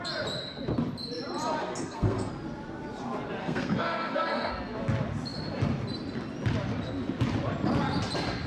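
A basketball being dribbled on a hardwood gym floor, with sneakers squeaking and players' voices calling out, all echoing in a large gymnasium.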